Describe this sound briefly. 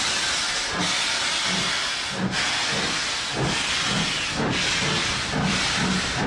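A steam train pulling away from a station: loud steam hissing from the locomotive's open cylinder drain cocks, with a regular beat that quickens as the train picks up speed and the carriages roll past.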